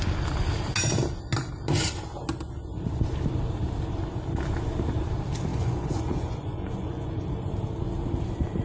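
A perforated metal ladle clinking against a stainless steel pot as boiled broccoli is scooped out: two louder clinks about one and two seconds in, then a few lighter taps. Beneath them runs the low steady sound of the pot's boiling water.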